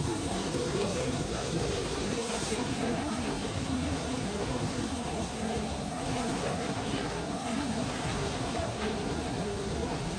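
Steady factory machinery noise: a constant whir with a low hum, a higher tone coming in for about two seconds near the start and another from about five and a half seconds in. A few faint knocks of wooden frame parts being handled.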